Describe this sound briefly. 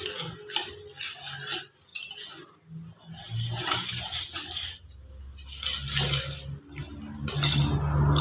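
Wire whisk beating a thick flour batter in a stainless steel bowl, the wires scraping and clinking against the metal in irregular bursts.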